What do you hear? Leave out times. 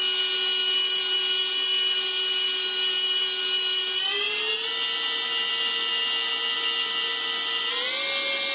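A quadcopter's Lumenier 2206 brushless motor spinning under the Betaflight motor test, its whine stepping up in pitch in about five stages as the throttle is raised.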